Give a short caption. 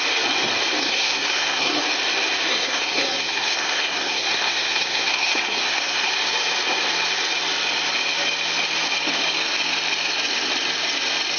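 Homemade gravity-feed metal band saw running steadily, its blade cutting through aluminum stock.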